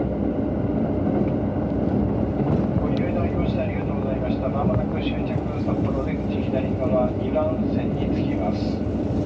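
Cabin running noise of a KiHa 183 series diesel express railcar under way: a steady low rumble of engine and wheels on the rails, with indistinct voices talking over it.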